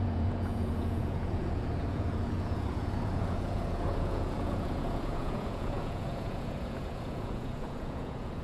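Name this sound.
bus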